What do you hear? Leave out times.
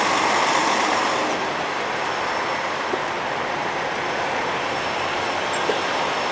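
Steady noise of semi trucks in a truck stop lot.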